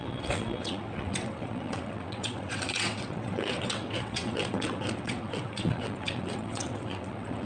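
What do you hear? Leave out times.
Close-up eating sounds: chewing and wet mouth clicks from eating rice and fish curry by hand, with a few louder bites. A steady low hum runs underneath.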